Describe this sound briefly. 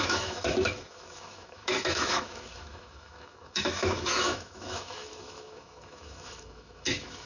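A metal spoon stirring and folding cooked rice in a stainless steel pot, scraping and clinking against the pot.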